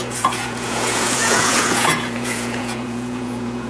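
Metal vacuum-tube TV chassis from a Philco Predicta Tandem II being gripped and tipped over by hand: scraping and light metallic rattling for about two seconds, then dying down to a faint steady hum.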